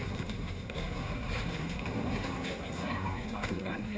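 Subaru Legacy 2.0 Turbo's turbocharged flat-four engine working hard at stage pace, heard from inside the cabin, with a few sharp knocks on the body.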